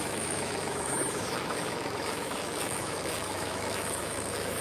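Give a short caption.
Steady engine running, like a tractor's engine, as the toy tractor pulls its sand-filled trailer forward.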